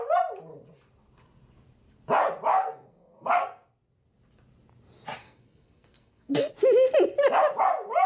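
Shih tzu barking up at a person to demand food: a bark at the start, three quick barks a couple of seconds in, then a rapid run of yappy barks with wavering pitch through the last two seconds.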